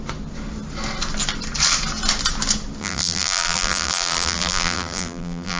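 Clear plastic wrapper of a trading card pack being torn open and crinkled by hand, with the loudest rips about one and a half seconds in and twice around three and a half seconds in.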